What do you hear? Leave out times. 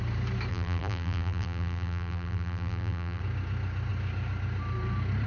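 A loader's diesel engine running steadily and loud while its bucket dumps bark mulch into a pickup bed.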